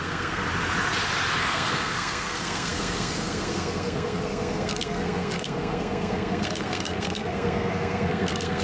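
A Norfolk Southern diesel locomotive's engine runs steadily with a low hum as it hauls a caboose past. Several short, sharp clicks come in small groups around the middle.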